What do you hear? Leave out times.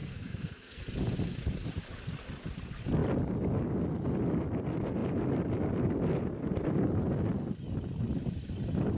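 Wind buffeting the microphone.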